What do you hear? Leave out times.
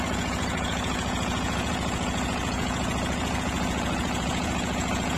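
Boat engine running loudly and steadily at an unchanging speed.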